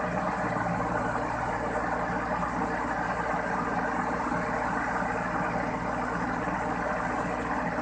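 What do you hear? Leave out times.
World Star WS7.0 Plus combine harvester's diesel engine running steadily at a constant speed.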